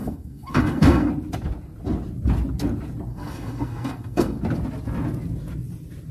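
Heavy oil palm fruit bunches thudding and knocking into a pickup truck's bed as they are handled with metal hooked poles: a string of irregular impacts, the loudest about half a second in.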